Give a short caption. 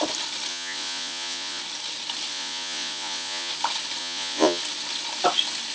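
Chicken pieces sizzling steadily in a hot non-stick frying pan, with a few light clicks and taps as the pieces are lifted out with a fork.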